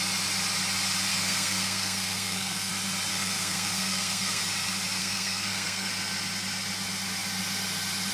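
Steady hiss with a low, even hum underneath; no distinct events.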